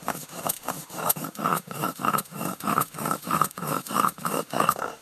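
Hand-held grinding stone (nora) rubbed back and forth on a stone slab (sil), grinding coriander leaves into chutney paste: an even, rhythmic stone-on-stone scraping, about three strokes a second.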